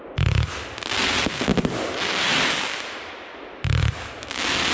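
Albert Feuerwerk 'Push it to the Limit' 25 mm fireworks compound cake firing two shots, heard from about 70 m away. Each shot begins with a deep launch thump, followed about a second later by a few sharp burst cracks and then a long hissing crackle of the stars.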